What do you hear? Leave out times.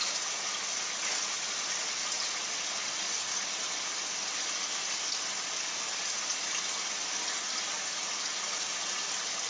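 Steady rush of running water in a koi holding tub, with a low pump hum underneath.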